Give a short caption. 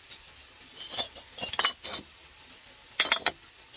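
Hollow fired-clay bricks clinking and knocking against one another as they are picked from a pile and stacked by hand: sharp, irregular clicks, sometimes several in quick succession.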